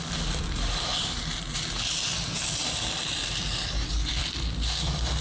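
A slice of oil-soaked bread frying in a pan, the oil sizzling and swelling louder in patches as the bread is pressed and turned by hand.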